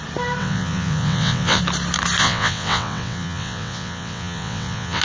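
Glossy catalogue pages being handled and turned: a few crisp paper rustles and crackles about halfway through, over a steady low hum.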